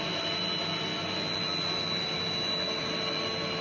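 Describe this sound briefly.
Large industrial bandsaw cutting through a solid steel block, running steadily with a constant high whine over a mechanical hum.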